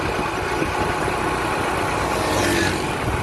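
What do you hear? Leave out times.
Engine of a moving road vehicle running steadily at cruising speed, with steady road and wind noise.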